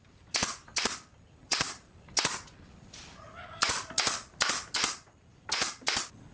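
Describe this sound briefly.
Pneumatic nail gun firing into pine pallet slats: about nineteen sharp shots, mostly in quick pairs.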